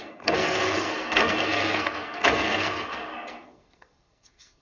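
CTC280 bench lathe running under power with a steady hum and gear whine from its drive and turning leadscrew. It starts up about half a second in, gives two sharp clicks as it runs, then winds down and stops shortly after three and a half seconds in.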